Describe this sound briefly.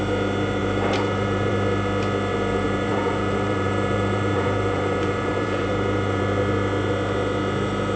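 Post-bed industrial sewing machine running as a leather strap is stitched over a shoe's back seam: a steady motor hum.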